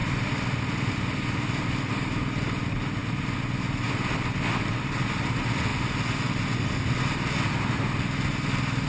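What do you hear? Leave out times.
Cruiser motorcycle engine running at a steady cruising speed under a steady rush of wind and road noise.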